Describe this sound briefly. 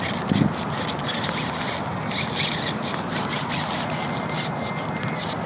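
Footsteps through grass with rustling and handling noise on a handheld phone microphone, a steady run of soft crackles.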